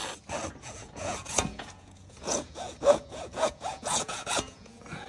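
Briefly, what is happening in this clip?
Hacksaw cutting through a corrugated sprayer hose.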